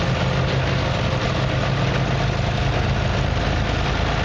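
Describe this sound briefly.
Old tractors' engines running at low speed as several vintage tractors drive past one after another, one of them a red Farmall Diesel. The engine sound is steady.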